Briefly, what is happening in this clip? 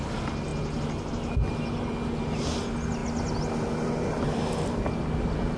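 Steady low hum of a bass boat's electric motor running.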